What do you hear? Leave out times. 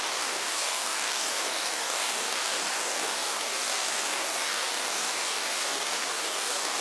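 Constant rain falling on pavement: a steady, even hiss of water that does not change.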